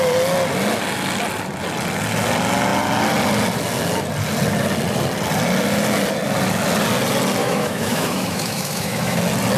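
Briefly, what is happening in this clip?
Several 8-cylinder demolition-derby cars' engines running and revving together.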